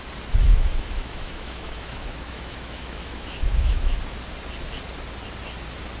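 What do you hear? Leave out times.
Graphite pencil scratching on sketching paper in short shading strokes.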